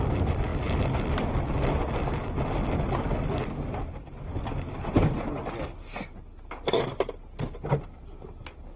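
Loud, rushing road and vehicle noise, then a sharp impact about four and a half seconds in and several more knocks and crunches over the next few seconds: a vehicle collision.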